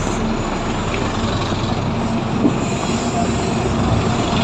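Steady rumble and hiss of a large vehicle running close by, with one light tap about two and a half seconds in.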